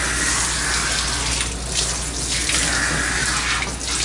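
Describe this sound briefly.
Water spraying from a handheld grooming-tub sprayer onto a small dog's wet coat, a steady hiss with a few brief breaks.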